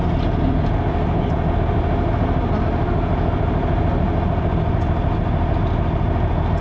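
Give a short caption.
Engine of farm machinery running steadily.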